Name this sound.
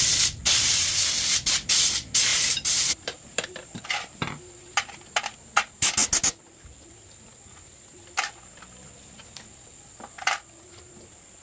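spray and tools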